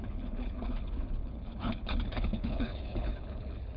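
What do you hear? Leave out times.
Wind rumbling on the microphone, with light plastic knocks and clatter from a small LEGO Technic motorcycle model rolling across decking boards and tipping over onto its side.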